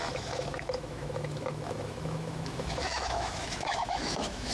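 Plastic cups and a paper paint strainer being handled: scattered small taps, clicks and rustles, with louder rustles about three seconds in and again near the end.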